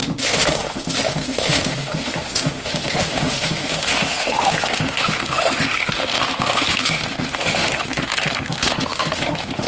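Crushed ice being pushed into a plastic pitcher of lemonade and stirred in with a spatula: liquid sloshing and swirling, with small clicks of ice throughout.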